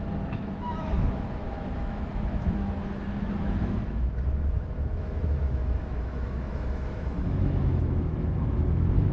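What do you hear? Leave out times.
Street traffic, with a motor vehicle's engine passing close by.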